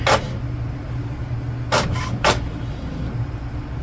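HP Envy Photo 7855 inkjet printer running as it prints a page: a steady low motor hum, with a sharp click near the start and two more about two seconds in.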